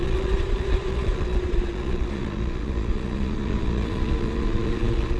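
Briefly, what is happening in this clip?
Yamaha FZ6 Fazer's inline-four engine running on the move at moderate, fairly steady revs over a steady low rush.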